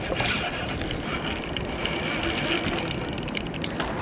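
Spinning reel's drag clicking as a hooked salmon pulls line off it, ending in a fast run of clicks, over the steady rush of river water.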